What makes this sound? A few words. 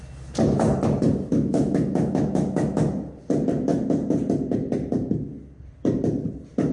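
mallet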